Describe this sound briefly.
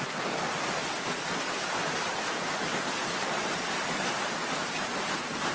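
Heavy hail pelting a swimming pool and patio: a steady, dense roar of countless hailstones splashing into the water and clattering on hard surfaces.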